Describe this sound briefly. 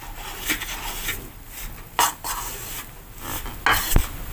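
A spoon stirring flour and water into a stiff dough in a bowl: irregular scrapes and knocks of the spoon against the bowl.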